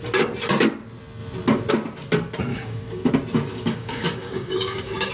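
Hand driver working a screw on a boiler's sheet-metal panel: irregular sharp metallic clicks and clinks, a few with a brief ring.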